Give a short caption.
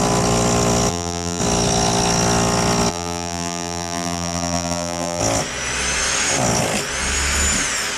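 Corded hammer drill with a masonry bit boring down through a toilet flange's screw holes into a concrete floor, in three long runs.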